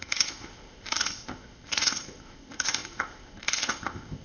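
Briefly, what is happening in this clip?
Ratchet screwdriver with a right-angle head driving a screw into wood.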